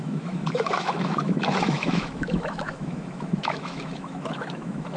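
Water splashing in irregular bursts as a hooked fish thrashes and swirls at the surface, with light wind on the microphone.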